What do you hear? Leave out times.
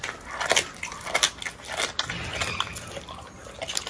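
Lion crunching and chewing raw chicken, bones and all: a run of sharp, irregular cracks and crunches between wetter chewing sounds.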